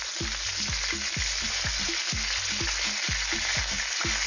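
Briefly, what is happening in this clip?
Pork belly cubes sizzling in hot oil with garlic and ginger in a wok.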